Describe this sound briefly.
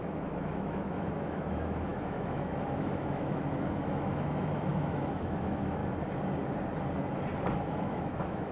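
A 2001 Gillig Phantom transit bus's Detroit Diesel Series 50 engine running steadily under way, its pitch shifting as it drives, with a faint high whine that rises and falls a couple of times.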